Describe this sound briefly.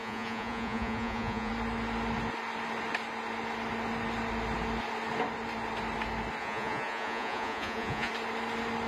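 MAN knuckle boom truck running steadily to drive the Palfinger crane's hydraulics, with a constant hum. The deep rumble drops away and comes back several times as the crane works, and a few light knocks come through.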